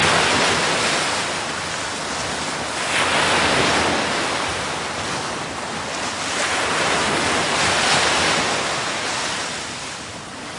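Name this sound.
ocean waves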